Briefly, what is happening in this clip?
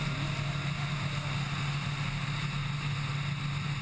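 Microlight aircraft engine droning steadily in cruise flight, with a constant rush of wind over the aircraft.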